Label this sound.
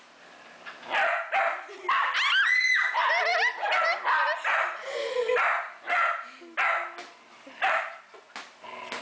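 dog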